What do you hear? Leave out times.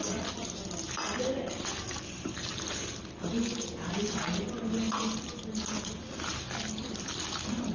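A hand mixing marinated chicken pieces in a stainless steel bowl: irregular wet knocks and scrapes of meat and fingers against the steel.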